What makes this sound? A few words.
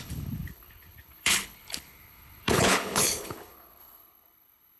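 rifle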